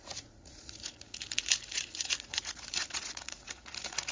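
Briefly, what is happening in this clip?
Wrapper of a hockey card pack crinkling and tearing as it is pulled from the box and ripped open, a dense run of crackles.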